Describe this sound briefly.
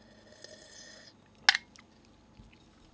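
A person drinking from a cup.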